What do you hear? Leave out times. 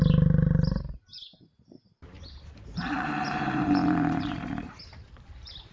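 African buffalo bellowing.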